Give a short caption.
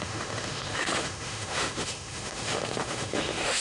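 Footsteps on dry forest leaf litter, irregular scuffs and clicks.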